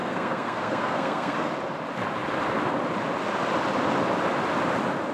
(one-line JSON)
{"title": "Wyspa Sobieszewska, Gdańsk, Poland - Morze ranek", "date": "2015-07-09 04:13:00", "description": "Morze ranek rec. Rafał Kołacki", "latitude": "54.35", "longitude": "18.87", "altitude": "16", "timezone": "Europe/Warsaw"}